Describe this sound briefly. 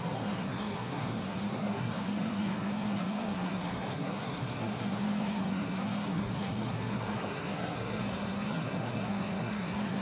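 MTR M-Train electric multiple unit standing at the platform with a strong steady hum from its equipment.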